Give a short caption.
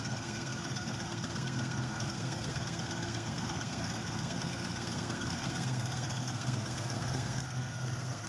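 Combine harvester running as it cuts standing wheat: a steady engine drone with the whir of its machinery and a thin steady whine.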